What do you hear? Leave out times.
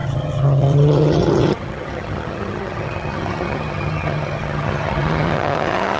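Mitsubishi Lancer Evolution X's turbocharged four-cylinder engine driven hard on a tight course, its pitch repeatedly climbing under acceleration and dropping off through gear changes and braking.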